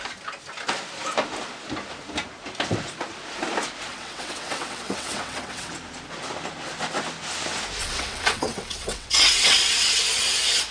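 Clothes rustling and small knocks as a jacket is pulled on, then a loud aerosol spray hiss lasting about a second and a half near the end.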